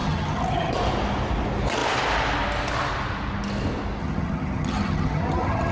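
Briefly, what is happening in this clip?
Badminton rackets striking a shuttlecock during a doubles rally.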